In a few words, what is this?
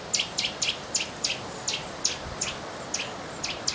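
bird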